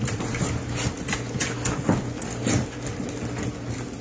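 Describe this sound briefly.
Yorkshire terrier puppies' paws and claws pattering and clicking irregularly on a hard plank floor as they run about.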